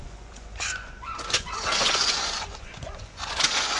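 Rustling noise in two longer stretches, about two seconds in and again near the end, among scattered sharp clicks and knocks.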